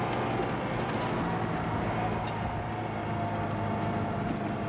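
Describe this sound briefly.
Heavy six-wheeled truck's engine running as it drives along the road, with wind buffeting the microphone.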